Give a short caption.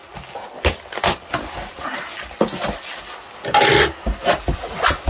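Cardboard mailer box being opened and handled: flaps and packing rustling and scraping, with scattered knocks.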